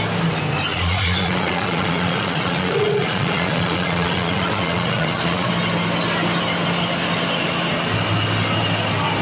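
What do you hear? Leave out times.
Komatsu D65P bulldozer's diesel engine running with a steady low drone.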